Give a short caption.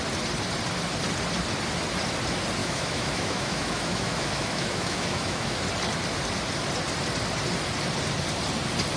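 Heavy rain falling steadily in a thunderstorm.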